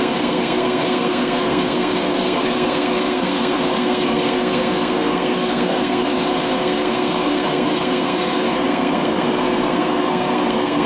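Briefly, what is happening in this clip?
A small spray gun hissing steadily as it sprays paint onto the model body.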